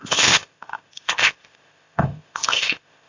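A few short, dry rustling crunches about a second apart, with silence between them: handling noise near the microphone while the verse is being looked up.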